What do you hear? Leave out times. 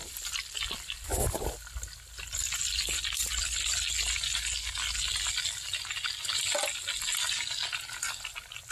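Breaded rabbit pieces frying in hot oil in a cast-iron Dutch oven.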